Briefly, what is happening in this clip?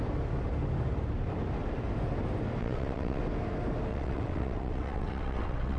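Steady low drone of the roll-on, roll-off car ferry's engines under way, with water rushing along the hull.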